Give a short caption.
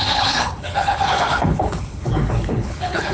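Baby goats bleating, several short calls one after another. A few sharp taps or knocks come through.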